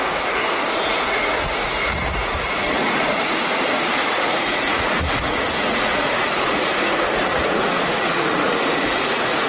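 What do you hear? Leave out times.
Boeing 737 airliner's jet engines at takeoff thrust, a loud roar with a steady high whine.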